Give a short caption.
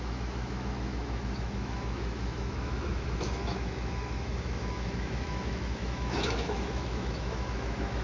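Piling rig's diesel engine running steadily as the rig hoists a square precast concrete pile up to the leader.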